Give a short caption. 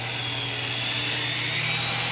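Syma S107G mini RC helicopter's electric motors and coaxial rotors whirring in flight, a high whine that rises and falls in pitch.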